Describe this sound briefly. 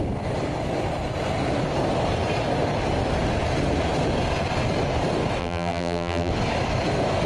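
A train passing close by, with a steady loud rumble of wheels on rail.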